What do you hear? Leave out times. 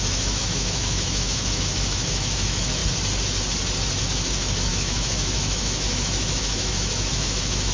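1978 Gleaner F2 combine running steadily while unloading soybeans through its auger: a constant low engine drone under an even mechanical hiss.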